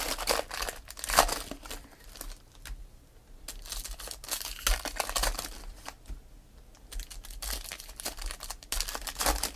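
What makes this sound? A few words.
card pack wrapper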